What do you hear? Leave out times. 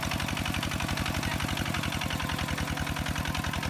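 Kubota walking tractor's single-cylinder diesel engine running steadily with a rapid, even chug.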